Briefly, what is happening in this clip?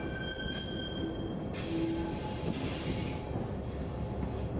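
Freight train rolling slowly through a yard during shunting, its wheels giving a steady rumble on the rails.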